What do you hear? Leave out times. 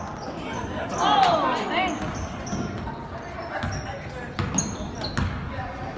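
Basketball dribbling and bouncing on a hardwood gym floor during play, with short sharp knocks scattered throughout, over indistinct voices of players and spectators echoing in the gym.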